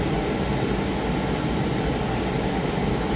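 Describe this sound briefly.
Steady background hum and hiss of room noise.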